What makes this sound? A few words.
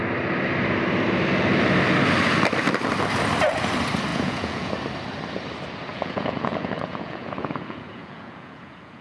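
aircraft engine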